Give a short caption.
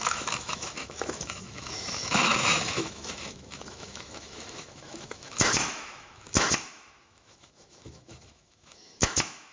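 Upholstery stapler firing staples through folded-over jute webbing into an oak chair frame.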